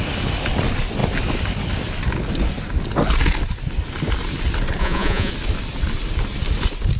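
Wind rushing over a chest-mounted GoPro Hero5's microphone as a mountain bike rolls down a dirt trail, with tyre crunch on dirt and rock and knocks from the bike over bumps, the sharpest about three seconds in and near the end.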